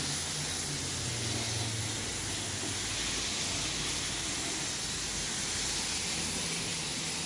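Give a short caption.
Self-service car wash wand spraying low-pressure rinse water over a car's engine bay: a steady hiss of spray.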